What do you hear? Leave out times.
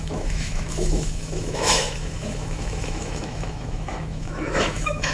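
Scattered knocks, clinks and scrapes of hand work at a lever-operated briquette press: a sawdust mix being scooped from a plastic tub and packed into the press's metal chamber.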